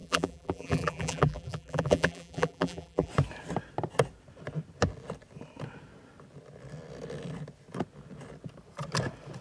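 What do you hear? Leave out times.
Screwdriver tip clicking, tapping and scraping against a metal retaining clip and the plastic blower motor housing while the clip is pried at. Many irregular sharp clicks and knocks, unevenly spaced.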